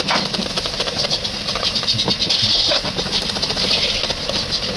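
Steel cleaver shredding cabbage on a wooden chopping board: a quick, steady run of chops.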